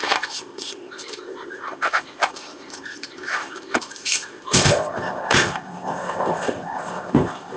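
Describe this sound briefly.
A utility knife cutting and scraping through the packing tape on a cardboard shipping box, a run of short irregular clicks and scrapes.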